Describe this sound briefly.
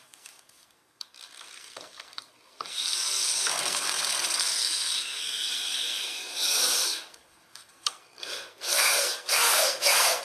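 Corded power drill working into a pressure-treated pine board.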